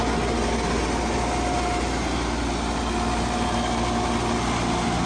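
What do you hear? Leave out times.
Irrigation well's power-unit engine running steadily, freshly started after sitting through the winter.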